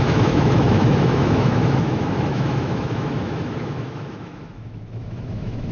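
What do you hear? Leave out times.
Road and wind noise inside a moving vehicle: a steady rushing with a low hum underneath.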